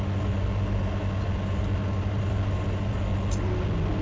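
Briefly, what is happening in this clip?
Steady low background hum with a few faint, short clicks.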